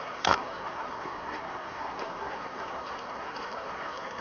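Feral pigeons and a mallard pecking millet off paving stones: many light, quick taps of bills on stone and grain, with one loud sharp knock about half a second in.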